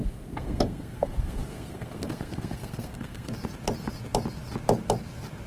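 Irregular light clicks and taps of a pen on an interactive whiteboard screen as letters are written, over a steady low hum.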